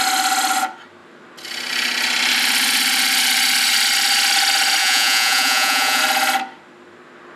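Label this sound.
power tool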